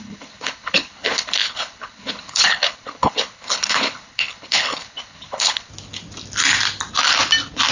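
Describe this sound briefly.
A person chewing and crunching crispy fried fish with rice: many short crackles.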